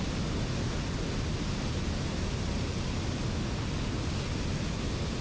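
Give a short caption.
A broad waterfall pouring over a rock ledge, with white water churning at its foot, heard close up: a steady, unbroken rush of water.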